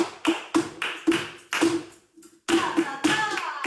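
Flamenco footwork: the heels and toes of flamenco shoes strike a wooden floor in a quick bulería rhythm. The strikes stop for about half a second a little after two seconds in, then start again.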